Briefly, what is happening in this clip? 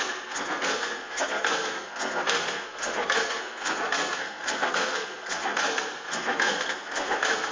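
Richard Hornsby Akroyd hot bulb oil engine of an 1890s 20 hp tractor running steadily, its valve gear clattering in an even, regular beat.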